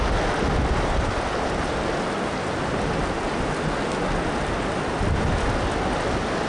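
Heavy tropical downpour falling steadily, an even, unbroken hiss of rain.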